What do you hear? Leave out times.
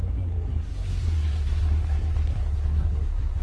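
Jeep Wrangler TJ with the 4.0-litre straight-six driving over a rough trail: a low, continuous engine and tyre rumble with scattered knocks and rattles from the bumps.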